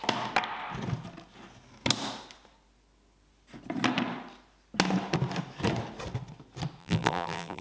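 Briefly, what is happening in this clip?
Irregular knocks and thunks of a plastic bucket lid being pressed shut and a small oak block being handled and set down on it, with stretches of scratching from a permanent marker writing on the wood.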